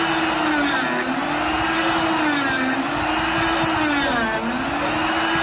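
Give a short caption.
Homemade mini drill built around an RS560 DC motor, running at high speed with a steady whine.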